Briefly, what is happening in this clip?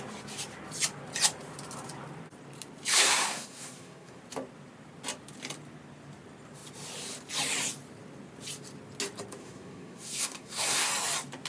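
Green FrogTape painter's tape being pulled off the roll in several long rasping strips and rubbed down by hand onto canvas and plywood, with scattered small clicks and taps in between.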